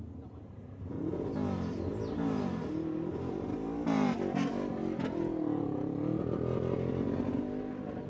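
Suzuki GS400 parallel-twin motorcycle engine revving in repeated rises and falls as the bike pulls away for a wheelie, the engine reluctant to rev out freely. A sharp crack about halfway through.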